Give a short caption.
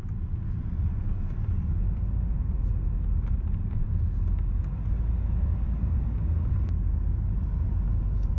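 Steady low rumble of a car driving on city streets, heard from inside the cabin.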